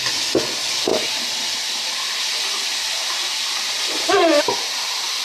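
Bathroom sink faucet turned on and running steadily into the basin, with two sharp knocks soon after it starts. A short wavering squeak or cry rises over the running water about four seconds in.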